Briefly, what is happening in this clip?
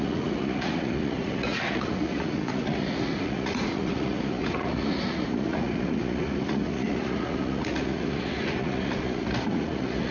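Scattered light taps, knocks and crunches at irregular intervals as stiff, rigidized ceramic fiber blanket is packed by hand into a sheet-steel forge box. A steady low hum runs underneath.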